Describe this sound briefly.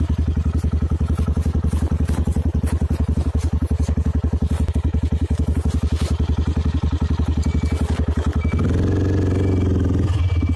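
Straight-piped single-cylinder engine of a 1996 Aprilia Pegaso 650 running, its open exhaust giving a rapid, loud pulsing.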